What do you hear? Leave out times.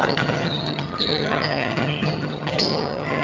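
Basketball dribbled and bouncing on a hardwood gym floor during play, among indistinct voices in a large echoing hall.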